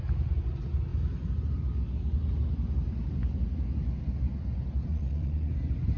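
Wind buffeting the phone's microphone: a steady, fluttering low rumble.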